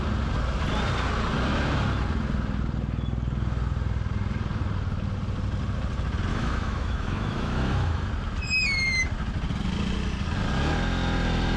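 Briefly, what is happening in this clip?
Motorcycle engine running under way over a steady low rush.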